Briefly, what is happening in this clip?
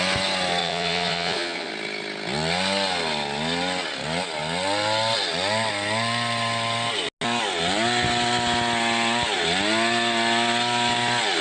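Stihl chainsaw ripping lengthwise along the grain of a log, its engine pitch rising and sagging over and over as the chain bites and frees.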